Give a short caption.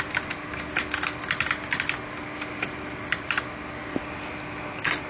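Typing on a mechanical keyboard with Cherry MX Red linear switches.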